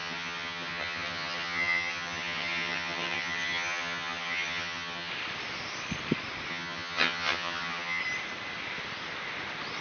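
Electric RC touring cars racing, their brushless motors whining up and down in pitch as they accelerate and brake, over a steady hiss. Two short high beeps, and a few sharp clicks and thumps about six to seven seconds in.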